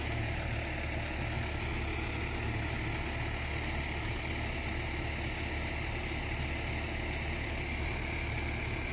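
Crawler excavator's diesel engine idling steadily, a low, even drone.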